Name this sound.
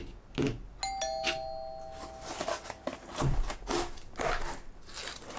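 doorbell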